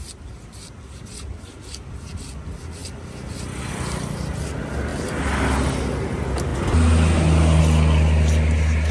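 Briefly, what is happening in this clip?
Knife scraping scales off a large fish on a wooden stump, in quick repeated scraping strokes.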